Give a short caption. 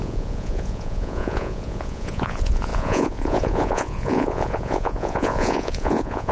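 Close-miked eating of spicy Chinese food: a string of irregular chewing, biting and wet mouth sounds, with utensils scraping.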